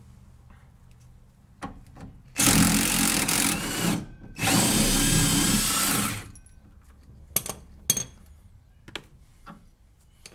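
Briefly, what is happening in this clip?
Cordless impact driver run in two bursts.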